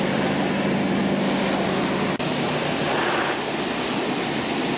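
Vac-Tron vacuum excavator running at full suction: a steady loud rush of air through the suction pipe over a low engine drone as it clears a drain lateral, with a brief break about two and a half seconds in.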